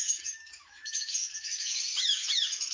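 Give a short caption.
Dense chorus of many Indian ringneck parakeets screeching and chirping together, so loud the voiceover calls it a lot of noise.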